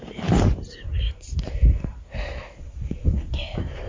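Soft whispering and breathing close to a handheld phone's microphone, with low handling rumble and a few light clicks as the phone is carried and moved.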